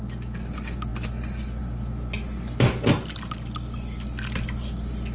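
Wooden spoon stirring thin red sauce in a stainless-steel Instant Pot inner pot: soft liquid sloshing and small clicks, with two sharp knocks about two and a half seconds in, over a steady low hum.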